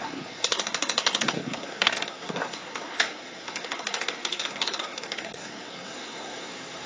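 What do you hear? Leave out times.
Cordless drill driving screws into wood in short runs of rapid clicking, with a few sharp knocks.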